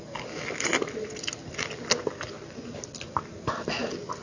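Mouth sounds of a person biting and chewing ripe mango: irregular short clicks and smacks.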